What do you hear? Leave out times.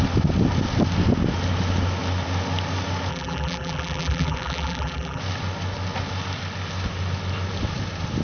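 Tractor engine running steadily under load while a manure spreader's vertical beaters spin, shredding and flinging fresh-cut grass out the back.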